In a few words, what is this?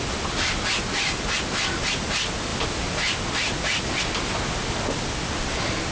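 paintbrush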